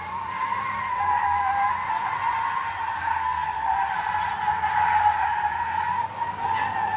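A large SUV's tyres squealing steadily as it slides in circles on wet asphalt, one high wavering squeal that barely lets up, with the engine running low underneath.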